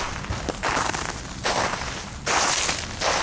Kinsealy, Ireland - A Peu sobre la Neu Gelada
Walking on frozen snow